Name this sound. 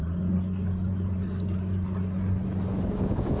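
motorboat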